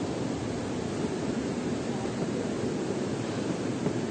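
Namaste Jharna waterfall heard from close up: a steady, loud rush of falling water.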